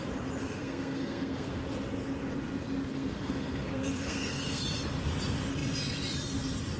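Union Pacific double-stack intermodal freight train rolling past, its wheels on the rail making a dense, steady rumble with a constant hum. About halfway through, a high metallic wheel squeal comes in over it and fades just before the end.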